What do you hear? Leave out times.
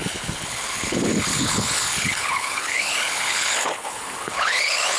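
Radio-controlled buggy driving around a concrete bowl.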